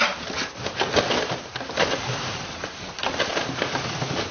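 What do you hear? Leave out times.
A kerosene-wet rag rubbed along a Honda Africa Twin's roller drive chain in repeated strokes, the metal links clicking and clinking under it.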